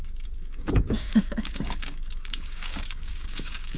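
Plastic film wrapper of a convenience-store tuna mayo sushi sandwich crinkling and tearing as it is peeled off by hand, in irregular crackles with a few louder ones about a second in.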